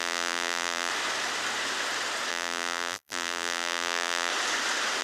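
Heavy rain falling steadily on wet, muddy ground as an even hiss. The sound cuts out for an instant just past halfway.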